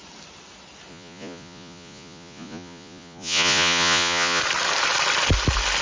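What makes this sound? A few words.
frying oil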